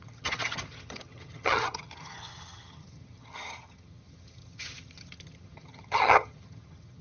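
Hands handling small craft items: a handful of short rustles and scrapes, the loudest about five and a half seconds in.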